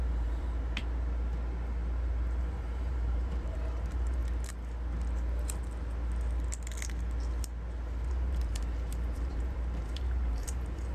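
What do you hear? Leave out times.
Small freshwater crab shells being cracked and pulled apart by hand, with a utensil clicking and scraping on a ceramic plate: scattered light clicks and clinks.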